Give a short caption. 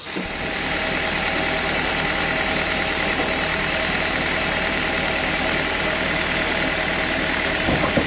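Band sawmill machinery running steadily with a hum and a high whine.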